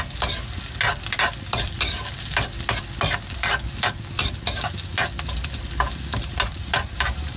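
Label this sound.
stir-frying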